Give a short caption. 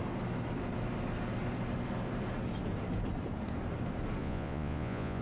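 Iveco Eurocargo truck's engine running steadily while driving, heard from inside the cab, with a low hum that swells a little now and then. A few short hisses break in.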